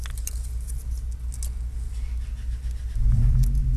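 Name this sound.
rumble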